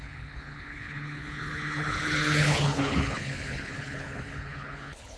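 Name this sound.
vehicle engine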